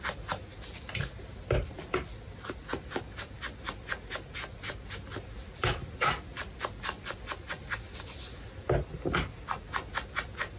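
Foam ink blending tool dabbed over and over against paper edges: quiet, quick taps at about four a second, with a few louder knocks.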